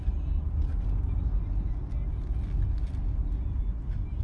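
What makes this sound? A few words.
car interior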